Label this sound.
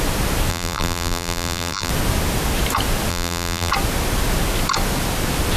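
clock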